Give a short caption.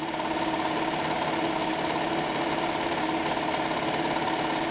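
Singer 316G sewing machine running steadily under power, needle bar stitching a decorative zigzag through fabric, with a couple of brief dips.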